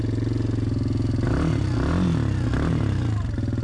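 2023 Can-Am Renegade 110 XXC's fuel-injected 110 cc single-cylinder engine idling, with three quick throttle blips in the middle that rise and fall back to idle. The exhaust note is deep, not whiny.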